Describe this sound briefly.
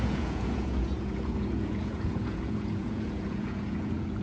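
Steady outdoor wash of wind and small waves lapping against shoreline rocks, with a faint low hum underneath.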